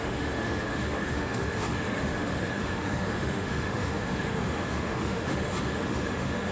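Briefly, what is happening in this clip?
Core-type plastic bag-on-roll making machine running steadily.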